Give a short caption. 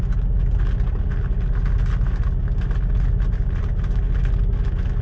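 Steady low rumble of an idling semi truck's diesel engine.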